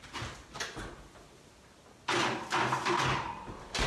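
Kitchen oven door opened and shut as a baking sheet of cookie dough is put in. A loud metallic clatter about two seconds in, then a short thump near the end.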